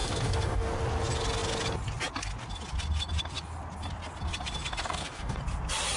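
Hand wire brush scraping rust off the wheel hub's mating surface in short, irregular strokes, with scattered light metallic knocks.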